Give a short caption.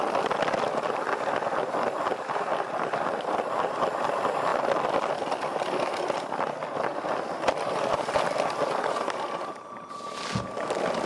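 Lego passenger train's small electric motor running and its plastic wheels clattering along Lego track, heard right up close from on board as a steady rattling whir of rapid clicks.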